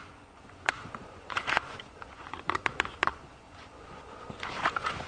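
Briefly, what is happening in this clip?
Hand-held hot glue gun's trigger clicking repeatedly and irregularly as the glue stick is fed and a bead of glue is laid on a plywood strip.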